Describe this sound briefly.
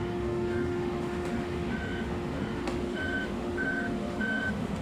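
Diesel engine of a tracked or wheeled logging machine running steadily.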